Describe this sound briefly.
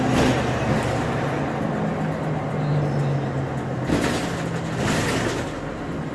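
City bus engine and drivetrain droning steadily, heard inside the passenger cabin.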